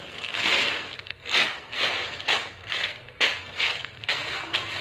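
Thin plastic shopping bag rustling and crinkling as it is handled and scrunched, with a sharp crackle about once a second.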